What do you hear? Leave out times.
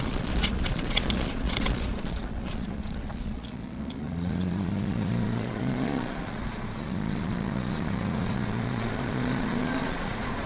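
Cabin sound of a 1998 Subaru Impreza WRX STi's turbocharged flat-four.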